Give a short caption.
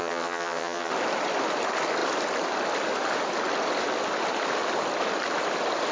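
Fast river current rushing steadily through rapids close by: an even, unbroken rush of water.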